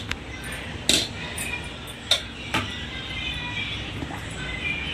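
Several sharp knocks of kitchen utensils, like a spoon against a pot or bowl, while the mango custard is served out: one at the start, one about a second in, and two close together a little over two seconds in. Faint voices run underneath.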